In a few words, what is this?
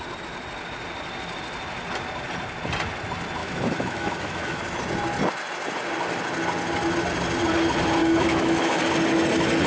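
diesel locomotive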